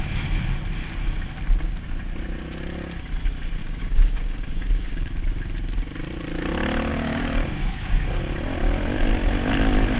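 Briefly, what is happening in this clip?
Motocross bike engine revving up and down as the rider accelerates and backs off around a dirt track, heard from an on-board GoPro, with frequent low buffeting thuds.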